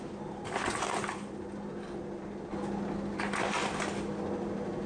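Ground coffee spooned from a paper bag into a drip coffee maker's filter: two short bursts of spoon scraping and paper-bag rustling, about a second in and again near four seconds, over a steady low hum.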